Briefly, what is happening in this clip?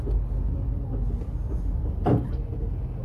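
Hand oil syringe being worked, its plunger sliding and squelching as gear oil is pushed through the hose into the manual gearbox.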